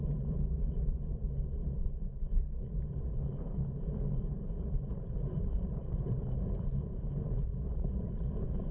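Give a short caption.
Steady low rumble of wind buffeting a bicycle-mounted camera's microphone while riding.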